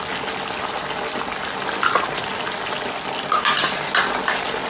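Wooden spatula stirring a thick cauliflower and green pea curry in a nonstick pan, over a steady simmering hiss. A few short scrapes and clicks of the spatula on the pan come about two seconds in and in a cluster near the end.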